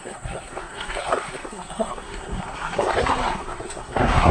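Shallow water sloshing and splashing around a person's legs as they wade, in quick uneven bursts that grow louder near the end.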